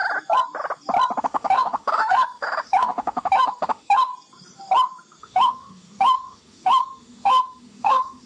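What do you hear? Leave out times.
White-breasted waterhen calling.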